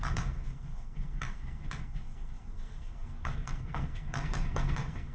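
Chalk writing on a blackboard: an irregular string of short, sharp clicks as the chalk strikes and strokes across the board.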